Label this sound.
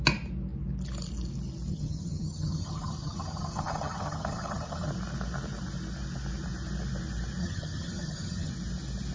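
pouring water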